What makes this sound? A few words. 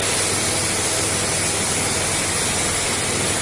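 spray paint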